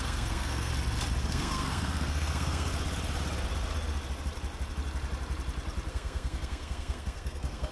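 The rider's own motorcycle engine running at low speed, a steady low rumble. About three and a half seconds in it settles into an even pulsing beat, several beats a second.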